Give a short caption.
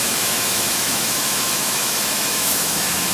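D&S Quicksilver touchless in-bay car wash running.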